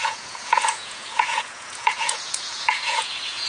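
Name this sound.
knife chopping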